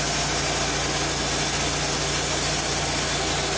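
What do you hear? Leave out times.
Engine-driven portable bandsaw mill sawing lengthwise through a pine beam: the engine runs steadily under load while the band blade cuts.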